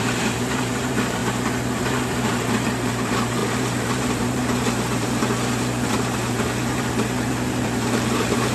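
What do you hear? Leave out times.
Oliver 1850 tractor engine running steadily under load, driving an old, worn feed grinder through its PTO shaft as it grinds ear corn into cattle feed. The noise is loud and unbroken, a constant low hum under a dense grinding hiss.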